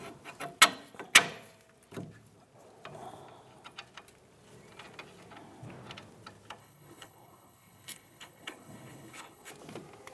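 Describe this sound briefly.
Hand tools working on a car's front suspension: scattered metallic clicks and knocks.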